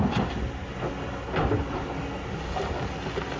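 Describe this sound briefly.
Excavator diesel engine running steadily while it digs into rocky ground.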